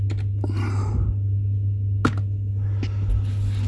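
Steady low electrical hum with a few sharp computer keyboard clicks, the loudest about two seconds in, and a soft breath about a second in.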